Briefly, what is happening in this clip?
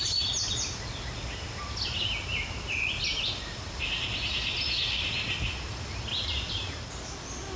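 Wild songbirds singing in woodland: several separate phrases of chirps and one fast trill, over a steady low rumble.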